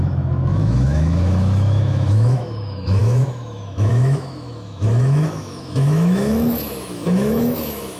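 An engine revved hard: one long rev, then about six short blips roughly a second apart, each climbing in pitch and dropping away.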